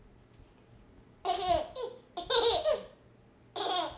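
A toddler laughing in three short bursts, starting about one and a half seconds in, with sliding pitch.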